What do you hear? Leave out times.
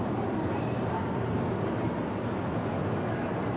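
Steady rumble of a Shinkansen train at a station platform, with a couple of brief high squeaks.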